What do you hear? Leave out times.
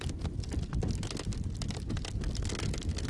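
Lake ice crackling in dense, irregular clicks and ticks.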